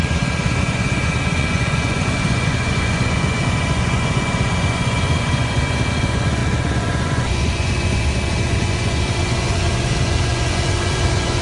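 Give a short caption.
Aircraft engine drone heard from inside the cabin.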